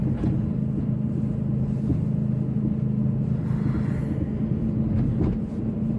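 Car cabin noise while driving: the engine and tyres make a steady low hum.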